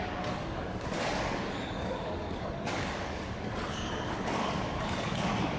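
Badminton doubles rally in a large gym: sharp racket strikes on the shuttlecock every second or so, short high squeaks of court shoes on the floor, and background chatter echoing in the hall.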